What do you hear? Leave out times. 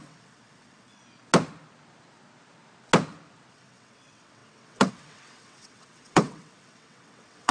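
Shoe heel with a wine bottle's base wedged in it, struck against a wooden post.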